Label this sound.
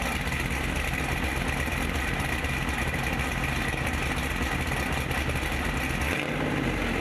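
car exhaust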